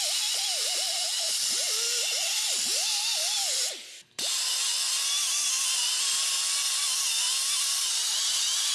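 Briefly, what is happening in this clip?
Pneumatic die grinder with a sanding drum running, a loud hiss of air over a whine that wavers in pitch as it bites into the rusty bushing bore of the subframe.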